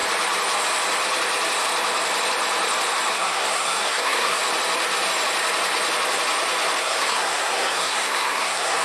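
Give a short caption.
Milling machine running steadily, its face cutter skimming the deck of an aluminium Volkswagen-group 16-valve cylinder head to resurface it: an even, unchanging noise with a faint steady hum.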